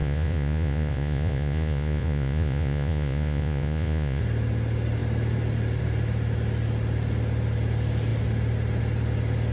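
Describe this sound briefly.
Cessna 182 Skylane's piston engine and propeller running steadily in flight, heard from inside the cabin as an unchanging low drone.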